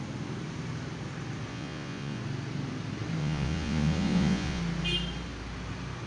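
A motor vehicle's engine passes, swelling about halfway through and then fading, over a steady hiss. A brief high sound comes about four and a half seconds in.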